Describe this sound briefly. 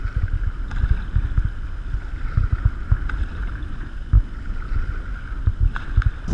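Wind buffeting an action-camera microphone as a kayak is paddled along a river, with paddle strokes in the water.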